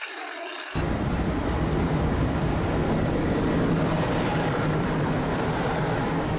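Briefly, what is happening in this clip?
Freight train rolling past close by.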